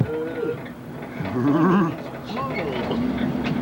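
Wordless vocal sounds from people's voices: a few short pitched calls and exclamations. A steady low hum joins about three seconds in.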